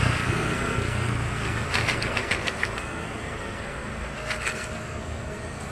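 Steady low rumble of distant traffic, with short runs of crackly rustling about one and a half and four and a half seconds in and a brief hissing burst near the end.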